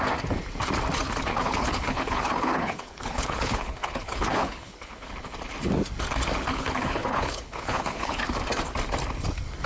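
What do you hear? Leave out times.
Downhill mountain bike ridden fast over rough dirt trail: a steady clatter of chain, suspension and tyres, with many sharp knocks from roots and rocks and wind buffeting the microphone. The clatter drops away briefly a few times.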